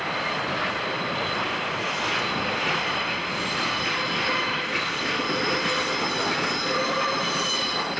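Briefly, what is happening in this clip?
British Rail Class 144 Pacer diesel railbus running past at low speed, its wheels rumbling over the rails and pointwork.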